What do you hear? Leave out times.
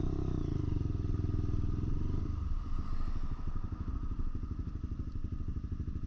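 Lexmoto LXR 125's single-cylinder four-stroke engine through a Black Widow aftermarket exhaust, riding on the road.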